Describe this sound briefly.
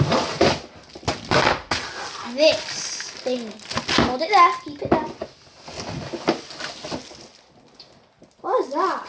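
Clear plastic bags crinkling and rustling as they are handled and unpacked, in many short sharp crackles, with a few short bits of a child's voice in between.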